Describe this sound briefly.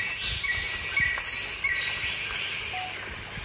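Birds chirping.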